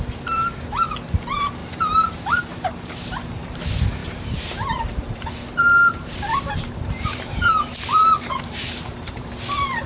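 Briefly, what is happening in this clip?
Rottweiler puppies whimpering and whining in many short, separate, squeaky calls that bend up and down in pitch. A faint steady low hum runs underneath.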